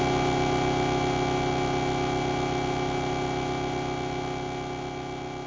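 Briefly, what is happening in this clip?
Closing drone of a noise-rock track: a sustained buzzing hum of several steady tones over a fast pulsing low buzz, slowly fading out.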